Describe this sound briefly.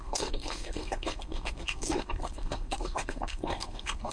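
Close-miked crunching and chewing of pani puri (golgappa): crisp hollow puris filled with spiced water bitten and chewed, a steady run of sharp, irregular crunches.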